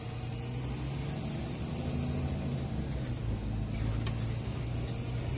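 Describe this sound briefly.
City bus engine running as the bus drives along a street, heard from inside.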